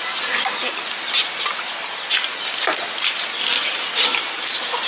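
Rubber boots squelching and stepping through soft mud, with a few sharp clicks scattered through (the loudest about three seconds in) and faint chirps in the background.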